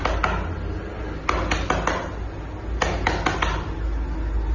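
Sharp clinking clicks in three quick clusters of three or four, over a low steady hum.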